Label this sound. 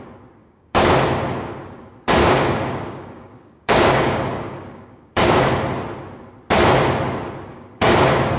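rifle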